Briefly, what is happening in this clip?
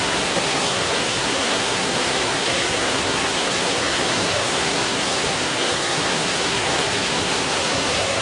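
Steady rushing of water spilling over a concrete low-head dam, an even, unbroken noise.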